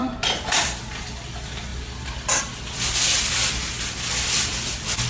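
Plastic grocery bags rustling and crinkling as they are handled on a kitchen counter, with a sharp knock about a second in and another about two and a half seconds in.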